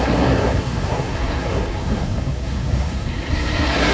林投金沙灘, Huxi Township - Sound of the waves
In the beach, Sound of the waves
Zoom H2n MS +XY